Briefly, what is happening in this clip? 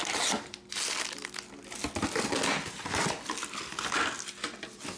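Wrappers of Panini Diamond Kings trading-card packs crinkling in irregular bursts as the packs are handled and torn open.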